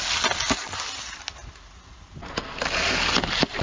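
Car tyre rolling over Pringles cans, crushing the cardboard tubes and the crisps inside with crackling crunches. The crunching comes in two stretches: one at the start and a second from about two and a half seconds in.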